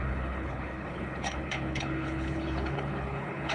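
Sharp metal clinks of wrenches and parts on a stripped diesel engine block: one at the start, a quick cluster about one and a half seconds in, and another near the end. Under them a steady low machine hum.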